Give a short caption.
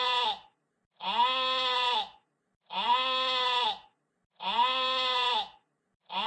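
Sheep bleating "baa".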